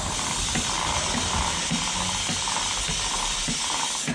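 Aerosol chain degreaser hissing as it is sprayed onto a motorcycle's drive chain and rear sprocket, with irregular light clicks from the chain as the rear wheel is turned by hand. The spray stops near the end.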